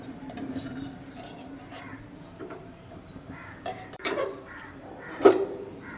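Steel lid and cookware handled over a pan of curry: scattered metallic clinks and knocks, with one sharp clank near the end the loudest.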